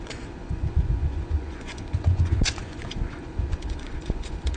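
Hands handling small plastic model-locomotive parts and a small screwdriver on a workbench. There is low rubbing and scraping, with light clicks; a sharp click comes about two and a half seconds in and another near the end.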